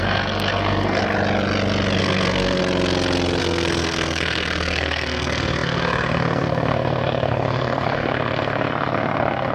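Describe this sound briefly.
North American T-28C Trojan's nine-cylinder Wright R-1820 radial engine and propeller on a low flypast.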